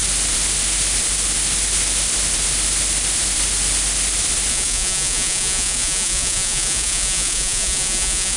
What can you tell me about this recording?
This is just static noise. Recorded from radio station web stream that has not started it's program yet, but the stream is up. Normalized to about -10 dB with audacity.